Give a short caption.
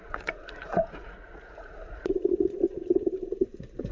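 Underwater sound.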